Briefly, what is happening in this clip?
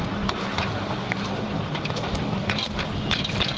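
Miniature railway train running along its track: a steady rumble of wheels on the rails with scattered clicks and clatter, likely as the wheels cross rail joints and points.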